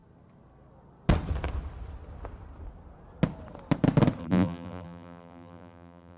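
Aerial firework shells bursting, 8-gou (about 24 cm) shells. One loud boom about a second in rumbles away for about a second. A sharp crack follows, then a quick cluster of four or five loud bangs around four seconds in.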